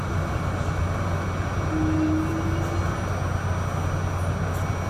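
R68A subway car's steady low rumble as it slows into a station, with a short faint whine about two seconds in.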